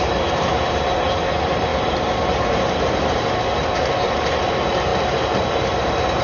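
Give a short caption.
A model steam locomotive and its passenger cars running along the layout track, making a steady whir and hum with a few high, even whining tones and no change in pace.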